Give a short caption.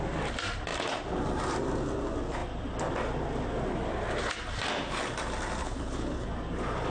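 Skateboard wheels rolling on a concrete garage floor, broken several times by the sharp clack of the board popping and landing as flip tricks are tried.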